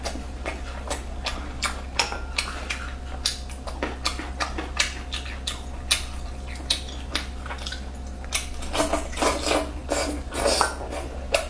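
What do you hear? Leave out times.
Close-miked eating of braised pork belly and glass noodles: a steady run of wet chewing and lip-smacking clicks, with chopsticks now and then tapping the bowl.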